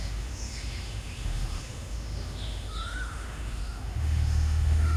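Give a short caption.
Several birds chirping and calling.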